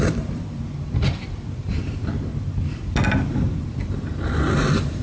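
Hand and stitching thread rubbing on cross-stitch fabric stretched in a frame: a few short rasping rubs, with one sharper, louder scrape about three seconds in.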